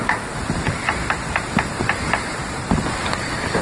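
A series of faint, irregular clicks from the tablet's volume-down button being pressed to step the recovery-menu highlight down.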